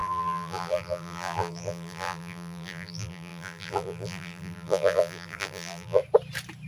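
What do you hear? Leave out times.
Chickens clucking in short scattered calls, with brief high chirps, over a low steady hum. Footsteps crunch on gravel.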